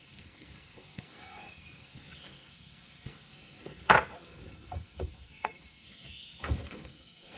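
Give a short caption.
Scattered sharp knocks and clanks of a hydraulic hose and its metal fittings being handled against a truck's hydraulic valve bank.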